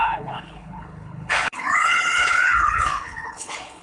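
A cat meows once, a long drawn-out call that rises and then falls in pitch, about two seconds in, with a sharp click just before it.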